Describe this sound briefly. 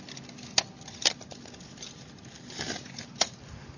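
Racing pigeons cooing.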